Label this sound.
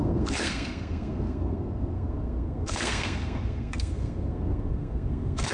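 air pistol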